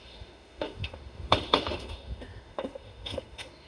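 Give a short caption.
A string of light clinks and clicks from small metal and glass lamp parts being handled in a traffic signal housing during a lamp change.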